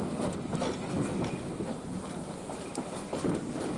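Passenger coach of a steam-hauled heritage train running along the line: a steady low rumble from the wheels, with scattered short clicks and knocks.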